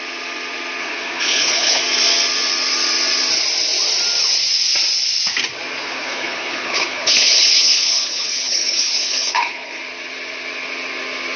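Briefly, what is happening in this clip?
Automatic glass-lid drilling machine running.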